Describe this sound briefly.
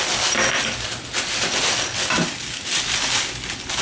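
Clear plastic bag of galvanized carriage bolts crinkling and rustling as it is handled and opened, in a run of small irregular crackles.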